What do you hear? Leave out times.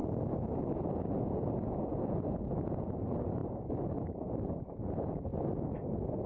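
Wind buffeting a helmet-mounted camera's microphone while a horse canters and gallops, with the horse's hoofbeats underneath. The rush is steady and heavy.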